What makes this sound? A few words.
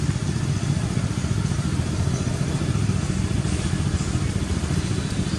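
engine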